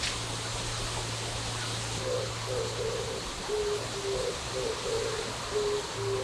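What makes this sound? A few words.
bird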